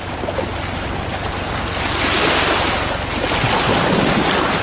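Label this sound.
sea waves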